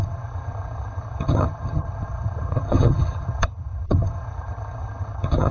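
Handling noise from plastic model kit parts and sprue being moved about close to the microphone: a low rumble with short scuffs and one sharp click near the middle.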